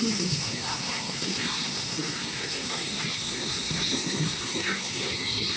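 Loaded BOXN open freight wagons rolling past: a steady rumble of wheels on rail.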